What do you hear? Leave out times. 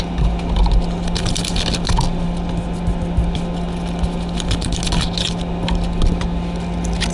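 Tarot cards being shuffled and dealt out by hand: several short bursts of quick papery rustling and flicking, with a faint steady hum underneath.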